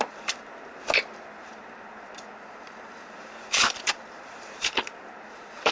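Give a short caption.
Playing cards being gathered up off a floor.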